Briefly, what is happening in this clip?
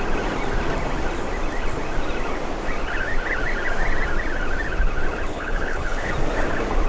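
Daiwa spinning reel being cranked to retrieve a hooked fish under load.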